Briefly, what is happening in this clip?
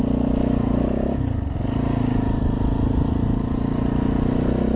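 A Viar Cross X 200 ES motorcycle's single-cylinder engine pulls away and accelerates.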